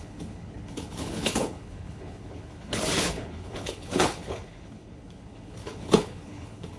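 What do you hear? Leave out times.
Hands handling metal spoon fishing lures and their packaging: scattered clicks and light knocks.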